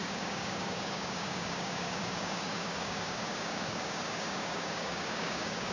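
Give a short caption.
Steady, even rushing noise with a low hum underneath, holding level without change.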